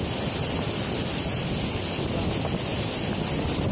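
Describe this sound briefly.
River whitewater rushing over rocks just above a waterfall: a loud, steady rush of water, with some wind on the microphone.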